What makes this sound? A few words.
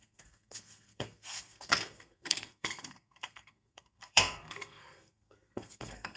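cordless ratchet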